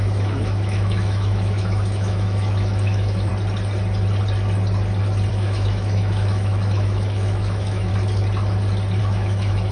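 Turtle tank filter pump running: a steady low hum with water trickling and splashing from its outflow into the tank.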